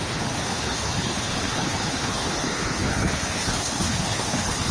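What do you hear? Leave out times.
Loud, steady rushing of a large waterfall close by, with wind buffeting the microphone.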